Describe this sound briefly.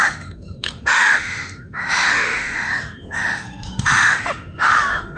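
A flock of crows cawing, many harsh calls overlapping almost without pause, with a couple of brief lulls.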